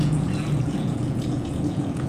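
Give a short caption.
Rawon soup ladled from a pot into a bowl: liquid sloshing and pouring.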